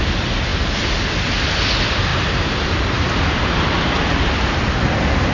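Steady hiss of rain and traffic on a wet city street, with a swell of tyre hiss about one and a half seconds in.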